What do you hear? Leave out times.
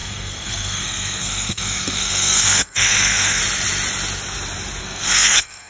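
Water spraying from a garden hose onto leafy plants and soil.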